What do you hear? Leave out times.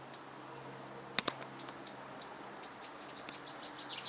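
Small songbirds chirping.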